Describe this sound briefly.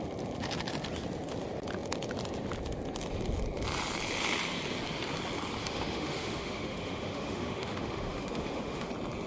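Steady rush of a camp stove's flame under a cooking pot, with a few metal clinks of the pot, lid and spoon.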